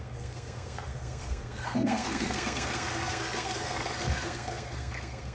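Kohler Veil wall-hung toilet flushing: a sudden rush of water about one and a half seconds in, running for about three seconds with a short knock partway through, then tapering off as the bowl swirls. A steady low hum sits underneath.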